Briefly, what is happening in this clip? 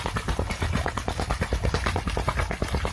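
Muddy water bubbling and churning where gas wells up from the ground through a puddle, a low, rough, fluttering sound.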